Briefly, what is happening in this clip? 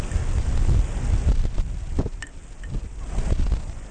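Wind buffeting the microphone in rough gusts over the wash of ocean surf.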